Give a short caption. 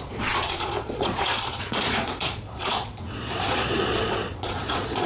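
Light, irregular clicks and small knocks of a hand working inside the hollow robot torso, running a quarter-inch wing nut off a long bolt.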